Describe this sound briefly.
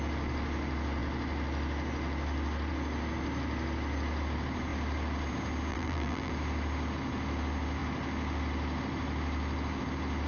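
Yanmar 6CZ six-cylinder turbocharged marine diesel running steadily on a test run after servicing of its heads and fuel valves.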